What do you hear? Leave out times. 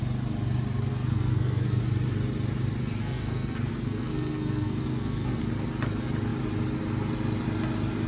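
Steady low machine hum made of several steady tones.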